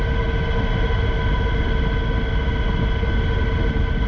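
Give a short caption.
Steady rush of wind and road noise on a camera mounted low by the front wheel of a moving Triumph Thunderbird LT cruiser motorcycle, with a steady whistle of unchanging pitch over it.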